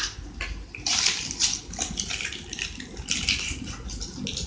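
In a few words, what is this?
plastic packaging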